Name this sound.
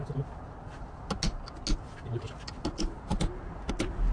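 hammer and drift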